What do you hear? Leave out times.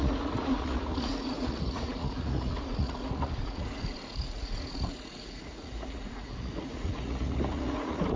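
Mountain bike descending a dirt trail: wind rushing over the microphone and tyres rumbling on packed dirt, with a few sharp knocks and rattles from the bike over bumps.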